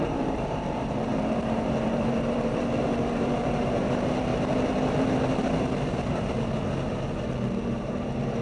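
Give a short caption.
Ford Boss 302's V8 engine heard from inside the car at track speed, with road and wind noise underneath. The engine note holds steady.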